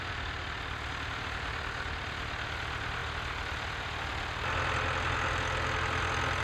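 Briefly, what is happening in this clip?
International 785 tractor's four-cylinder diesel engine running steadily at low revs.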